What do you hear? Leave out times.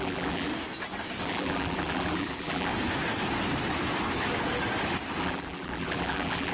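Freight train of tank cars rolling past at speed over a grade crossing.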